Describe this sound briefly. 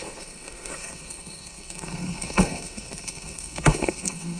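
Rams butting heads in a sheep flock.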